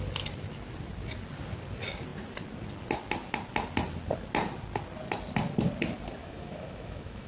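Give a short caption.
Soft scraping of a plastic scoop in whey protein powder.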